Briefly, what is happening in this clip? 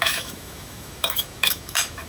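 A metal utensil scraping and clinking against a stainless steel plate as crumbled white cheese is scraped off it. The sound comes as a series of short scrapes and taps.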